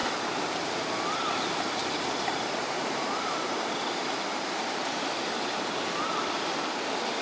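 Steady rushing background noise beside a flowing concrete canal with a road bridge over it. A faint, short whistled call that rises and falls repeats about every two seconds.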